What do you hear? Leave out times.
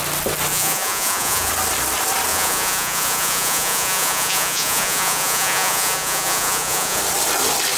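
Water spraying from a hose, rinsing sawdust off wooden siding, with a generator running steadily underneath.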